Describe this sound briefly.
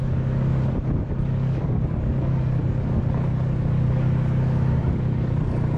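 ATV engine running steadily while riding along a trail.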